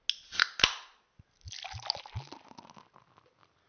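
Beer being opened and poured into a glass: three sharp clicks in the first second, then about a second and a half of fizzing with a few low glugs that fades away.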